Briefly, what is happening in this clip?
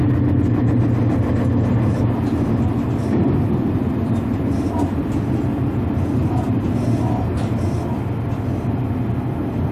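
Cabin running noise of a Tobu 500 series Revaty limited-express train, a steady low rumble that gradually eases as the train slows for its next stop.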